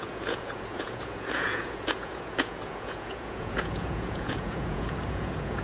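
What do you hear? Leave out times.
A crisp corn tostada being bitten and chewed, with scattered sharp crunching crackles.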